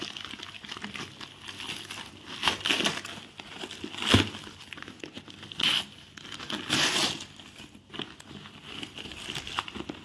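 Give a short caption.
A parcel being cut and torn open by hand: layers of plastic wrap and newspaper packing crinkling and ripping in irregular bursts.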